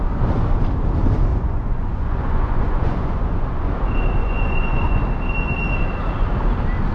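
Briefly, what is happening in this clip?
Steady road noise from a car driving through city streets: a continuous low rumble of tyres and traffic.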